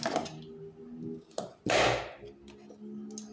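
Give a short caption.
Irregular knocks, taps and clicks of cassava being cut and handled: a kitchen knife and cassava pieces set down and picked up on a plastic cutting board, with quiet gaps between.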